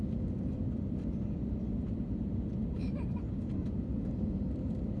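Steady cabin noise of an Airbus A320 on its landing approach: a low, even rumble of the wing engine and airflow, with a faint steady hum.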